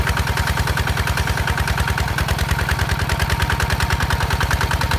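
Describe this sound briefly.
Single-cylinder diesel engine of a two-wheel walking tractor running with a steady, fast chug as it pulls a disc plow through dry soil.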